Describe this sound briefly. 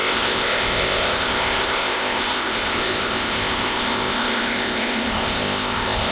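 Centralized refrigeration rack's compressors running steadily after start-up: a constant mechanical drone with a steady hum.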